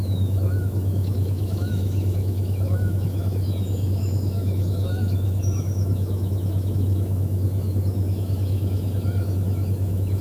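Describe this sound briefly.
Birds calling.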